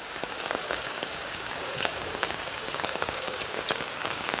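Steady rain falling, with many separate drops hitting close by.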